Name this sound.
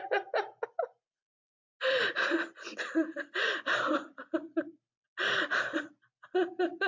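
laughter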